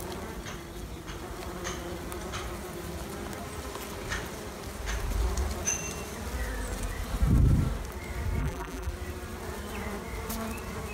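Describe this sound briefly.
Bumblebees buzzing as they fly among the flowers of a shrub, a faint hum that wavers in pitch and comes and goes as they move.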